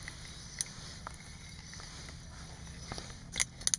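Handling noise while a hooked crappie is brought up through the ice hole: a few sharp clicks and knocks, with a quick cluster of louder ones near the end, over a low steady hum.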